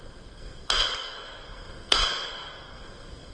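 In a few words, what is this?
pistol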